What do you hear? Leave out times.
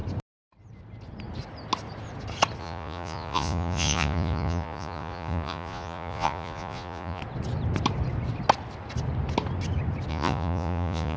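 Tennis rally on a hard court.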